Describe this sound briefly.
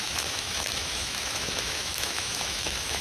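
Rain falling in a forest: a faint, steady hiss with scattered ticks of single drops, a few of them louder.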